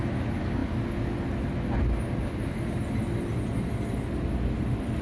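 Steady low rumble, with one short knock about two seconds in.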